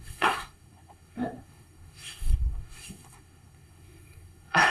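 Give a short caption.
Bench scraper scraping across a cutting board and knocking against a small glass bowl as minced onion is pushed in.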